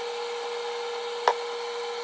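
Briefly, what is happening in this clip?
A few short clicks.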